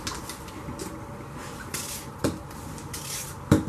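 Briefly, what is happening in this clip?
Paring knife cutting the cores out of green apple quarters held in the hand, with scattered small clicks and taps and a few louder knocks as the knife and apple pieces meet the plastic cutting board.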